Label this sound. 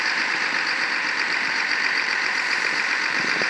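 hooklift truck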